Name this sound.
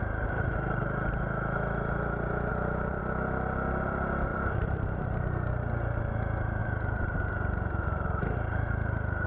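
motorcycle exhaust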